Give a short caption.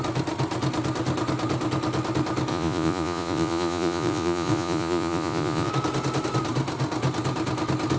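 CNY E900 portable embroidery machine stitching steadily: rapid, even needle strokes over a motor whine that rises briefly in pitch a few times. It runs smoothly through one layer of stiff interfacing on its newly replaced power supply and motor.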